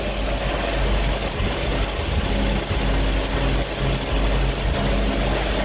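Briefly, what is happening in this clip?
Steady low mechanical hum of a running machine.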